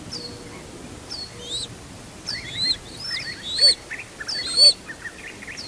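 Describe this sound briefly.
Birds chirping.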